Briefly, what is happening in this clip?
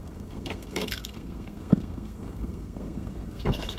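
A domestic cat purring steadily, with a few brief clicks and rustles.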